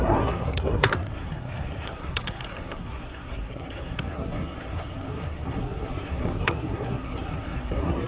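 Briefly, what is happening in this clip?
Wind buffeting a helmet-mounted camera's microphone as a mountain bike rolls down a dirt trail, over a steady rumble of tyres on dirt. Sharp clicks and rattles from the bike on the rough ground come now and then.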